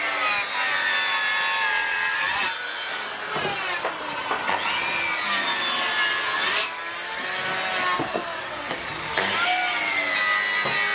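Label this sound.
circular saw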